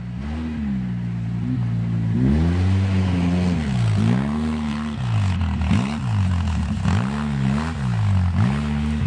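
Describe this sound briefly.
Polaris RZR 800 side-by-side's twin-cylinder engine revving up and down over and over as it is driven hard through snow.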